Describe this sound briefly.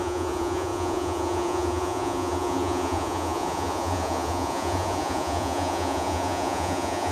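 Pandrol Jackson 6700 ballast tamper running with a steady engine hum.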